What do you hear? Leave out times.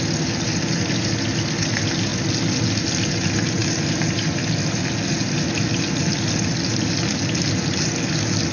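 Steak sizzling steadily in a hot frying pan, a dense crackling hiss of searing meat, with a steady low hum underneath.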